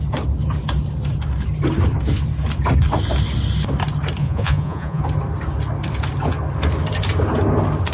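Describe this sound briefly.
Hand screwdriver working screws out of a plastic bilge pump base, with scattered small clicks and scrapes of metal on plastic, over a low steady hum.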